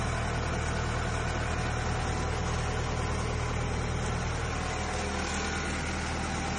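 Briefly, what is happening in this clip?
Diesel engine of a Kubota DC95 combine harvester idling steadily.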